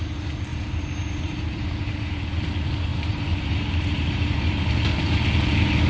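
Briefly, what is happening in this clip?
British Rail Class 37 diesel locomotive 37264.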